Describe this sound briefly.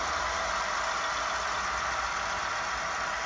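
Class 58 diesel locomotive engine sound played by an ESU LokSound decoder through the small onboard speaker of an EFE Rail Class 58 model as it runs along the track. The engine note is steady and grows slowly fainter as the model moves away.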